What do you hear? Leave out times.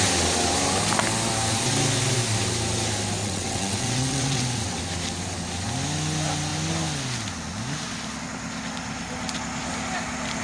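Chainsaw cutting wood.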